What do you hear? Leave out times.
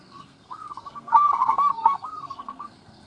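Zebra dove (perkutut) cooing.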